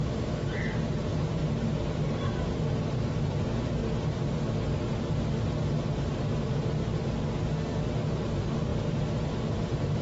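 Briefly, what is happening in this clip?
Steady low hum with a faint hiss: room tone.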